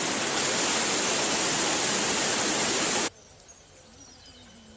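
Floodwater rushing over rocks in a rain-swollen river, a loud steady rushing of white water. It cuts off suddenly about three seconds in, leaving only faint background sound.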